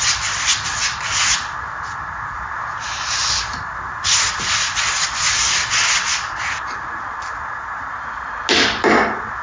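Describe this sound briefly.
Hand sanding: a sheet of sandpaper rubbed over wood in short, repeated scratchy strokes.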